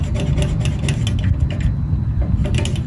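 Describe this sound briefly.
Cloth scrubbing the glass viewing window of a small steel tent wood stove: a fast run of rubbing and scratchy strokes.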